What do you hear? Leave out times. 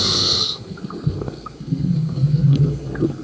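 Scuba diver breathing underwater through a regulator: a hiss of drawn air.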